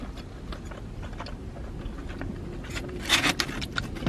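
Close-up mouth sounds of someone chewing a corn dog nugget, with small wet clicks. About three seconds in there is a brief, louder burst of rustling and scraping.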